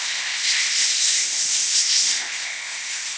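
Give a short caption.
Samsung CLP-365W colour laser printer running a print job with a steady, hissing whir.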